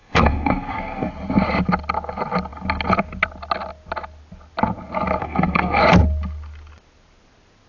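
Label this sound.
water splashing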